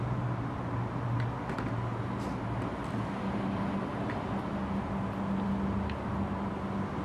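Steady low mechanical hum over a constant rush of background noise, with a few faint clicks.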